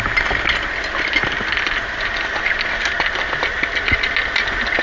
This recording was made with a hydrophone and H2n recorder on the Lower Niagara River, from a canoe not far from the shore off Navy Hall. The river is over a half-kilometer wide at that point and the depth of the river in the recording area probably about twelve meters, the hydrophone being lowered at varying depths. Powered leisure and recreational fishing boats are heard, their swells and the tinkling of a steel canoe anchor dragging over the rock bottom that did not work well in the river’s strong current. The Niagara River’s health has much improved in recent decades over it’s heavily degraded condition and its many fish species are safe to eat to varying degrees.